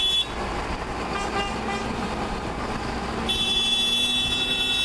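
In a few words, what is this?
vehicle horn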